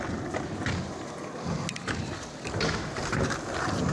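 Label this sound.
outdoor ambience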